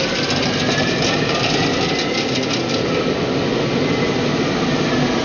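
CNC lathes turning metal workpieces: steady machining noise with crackling chip noise, and a faint spindle whine that slowly rises in pitch and then falls again.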